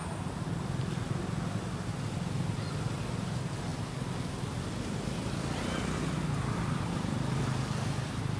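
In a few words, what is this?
background noise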